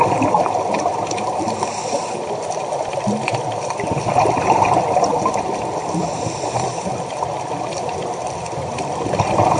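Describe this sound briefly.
Scuba diver's regulator breathing, heard underwater through the camera housing.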